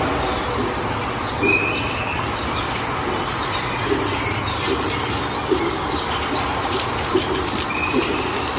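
Small birds chirping intermittently, short high chirps and quick pitch glides, over a steady low background hum.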